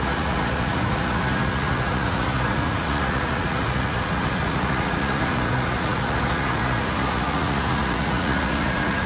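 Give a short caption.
Steady hum of running industrial plant machinery, electric motors and fans, with a constant low drone. A faint high whine strengthens now and then.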